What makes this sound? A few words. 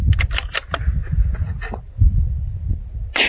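rifle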